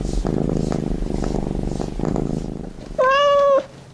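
A domestic cat purring faintly, then one short meow about three seconds in.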